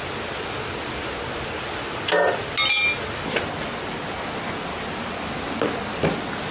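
Metal clanks and clinks from a tool and a cast-metal diesel engine crankcase being handled during assembly: a cluster of sharp knocks with short ringing after about two seconds, a few lighter taps, and the loudest, heavier knock near the end as the block is shifted.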